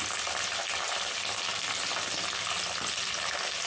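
Chopped onions frying in hot oil in an unglazed clay pot: a steady sizzle with fine crackling.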